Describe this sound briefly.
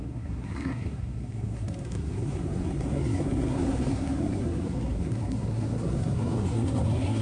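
Motor vehicle engine running loud and steady.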